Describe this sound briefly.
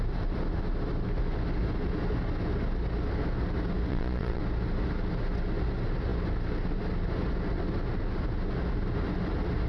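Steady drone of a car cruising at highway speed, heard from inside the cabin: tyre and road noise with a low engine hum.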